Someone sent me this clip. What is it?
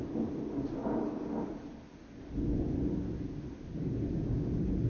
Sound effects > Natural elements and explosions
Distant Thunder Denoised 01
A distant thunder strike that was recorded on a Blue Yeti Pro XLR in Stereo Mode, denoised using RX 11.